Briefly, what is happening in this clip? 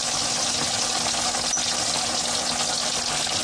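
Chapli kabab frying in hot oil in a cast-iron skillet: steady sizzling and bubbling, with a few sharp ticks.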